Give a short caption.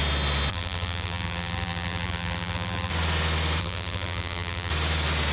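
Rayco RG50 stump grinder's engine running hard.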